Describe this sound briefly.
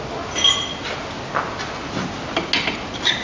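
Irregular metallic clinks and knocks of hand tools and loose steel bolts being handled at a car's front steering knuckle, with a few louder ringing clanks spread through.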